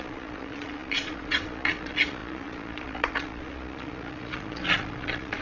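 Eating sounds from people eating instant ramen noodles: about half a dozen short, scattered smacks and clicks, over a steady low hum.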